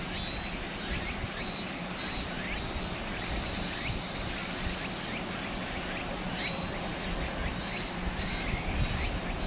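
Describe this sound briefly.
Insects chirring in a high band that comes and goes in repeated pulses, over a steady low rumble with a faint hum.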